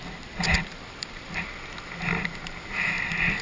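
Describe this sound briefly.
Snowboard scraping and sliding over snow in a few short strokes.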